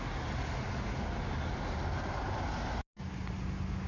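Steady hiss of falling rain with a low rumble underneath. It drops to dead silence for a moment about three seconds in, at a cut, then resumes.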